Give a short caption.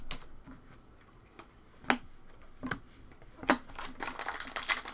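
Rustling and crinkling of stiff trading cards and packaging being handled, ending with a foil card-pack wrapper crinkling as it is torn open.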